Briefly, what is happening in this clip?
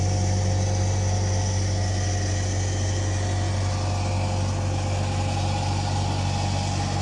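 PowerBoss Armadillo 10X ride-on street sweeper running steadily as it drives and sweeps: an even engine hum with a steady high hiss over it.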